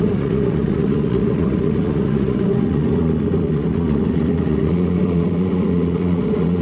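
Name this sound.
motorcycle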